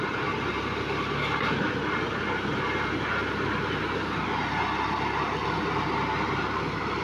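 An engine runs steadily, with one sharp knock about one and a half seconds in.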